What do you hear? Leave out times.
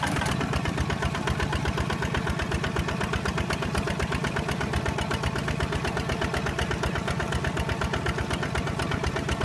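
The motor of a radio-controlled toy tractor runs steadily with a rapid, even putter as it tows another toy tractor.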